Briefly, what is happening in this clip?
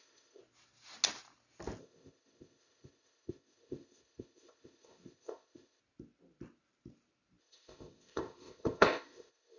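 Scattered light clicks and taps of a marker pen and fingers on paper over a desk.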